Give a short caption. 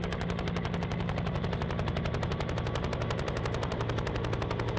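Bell UH-1 Iroquois (Huey) helicopter in flight, its two-bladed main rotor beating in a fast, steady rhythm.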